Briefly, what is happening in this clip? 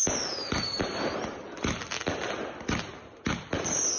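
Fireworks going off in a volley: a quick, irregular run of sharp bangs and pops, with high whistles that fall in pitch several times over them.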